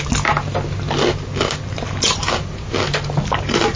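Mouth chewing crispy bagnet (deep-fried pork belly), the crackling skin giving a series of sharp, irregular crunches.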